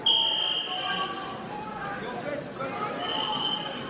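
Wrestling scoreboard buzzer sounding twice: a loud steady buzz of about a second just after the start and a shorter one near the end, over voices from the crowd and coaches. It marks the end of the period.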